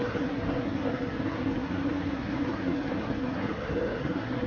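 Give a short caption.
Steady background din of a large railway station hall, with a constant mechanical drone holding two steady tones and no changes or sudden events.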